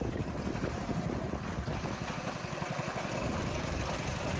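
Wind buffeting the microphone aboard a motorboat on a river: a steady, fluttering low rumble.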